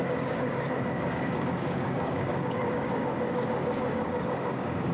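Auto-rickshaw's engine running steadily as it drives along a road, heard from inside the open cab, with a steady whine over the engine noise.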